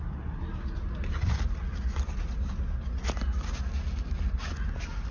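Rustling of children's nylon puffer jackets being handled on a clothes rack, with a few short scrapes and clicks over a low rumble.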